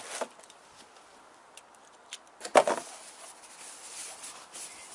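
Rustling and crinkling of thin tissue-paper wrapping being handled and unfolded in a cardboard box, with small scattered clicks and one sharper knock about two and a half seconds in.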